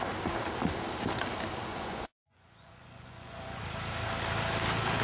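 A few footsteps thudding on grassy ground as someone runs. Just over two seconds in, the sound cuts off dead at an edit. About a second later, outdoor background noise with a steady low hum fades back in and slowly grows louder.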